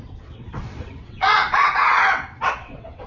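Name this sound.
junglefowl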